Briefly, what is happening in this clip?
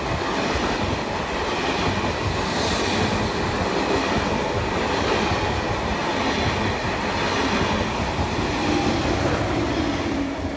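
A TGV high-speed train passing close by with a steady rumble, its wheels clattering over the rail joints.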